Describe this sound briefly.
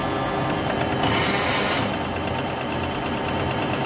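Automatic Robot Baker baking machine running with a steady mechanical whir and hum.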